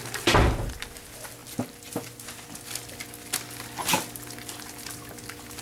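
Australian labradoodle puppies eating canned food from a stainless steel feeding pan: a heavy thump about half a second in, then scattered lighter knocks and clinks against the metal dish. A steady low hum runs underneath.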